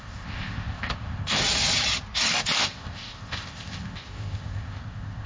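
Cordless Milwaukee Fuel drill-driver running screws into the plastic lower dash trim: one run of about half a second, then two quick short blips as the screw seats.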